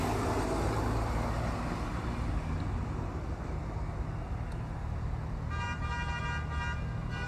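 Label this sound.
car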